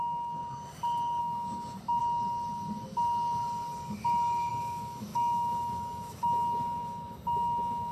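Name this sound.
level crossing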